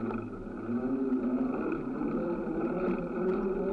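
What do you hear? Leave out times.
Traffic and road noise on a moving bicycle.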